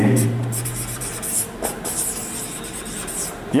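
Someone writing by hand in a few short, intermittent strokes.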